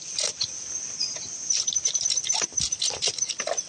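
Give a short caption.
A fish being scaled and cleaned with a knife at the water's edge: irregular scraping clicks of the blade on the scales, mixed with splashing and dripping as the fish is dipped and rinsed in the river.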